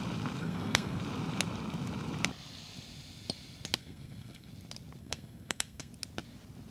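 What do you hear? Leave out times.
Backpacking gas-canister stove running under a pot of water at a rolling boil.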